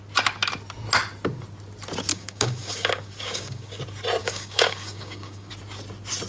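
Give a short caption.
Irregular metallic clicks, taps and short scrapes of a bent 10mm spanner being worked and repositioned on the fuel rail bolts of a BMW M54 engine, loosening them a little at a time.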